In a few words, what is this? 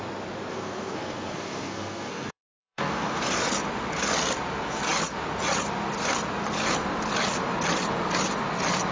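ramming mix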